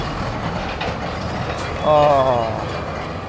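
Steady noise of a road vehicle going past on a dirt road, slowly fading toward the end, with a man's short "oh" about two seconds in.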